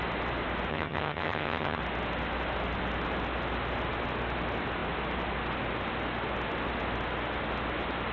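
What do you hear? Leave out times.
Steady static hiss from the audio channel of a 1.2 GHz analog FPV video link, as recorded on the receiving goggles.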